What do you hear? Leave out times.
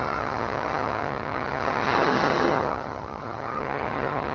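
Small Baltic Sea waves breaking and washing up a sandy beach.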